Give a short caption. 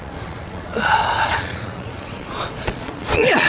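A man crying out in pain as his nose is squeezed: two short yelps falling in pitch.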